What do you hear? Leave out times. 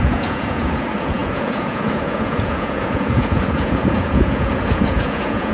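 Steady low rumbling background noise throughout, with no clear separate events standing out.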